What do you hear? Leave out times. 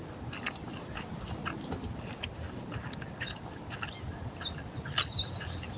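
Small dog chewing food: faint, irregular wet clicks and smacks.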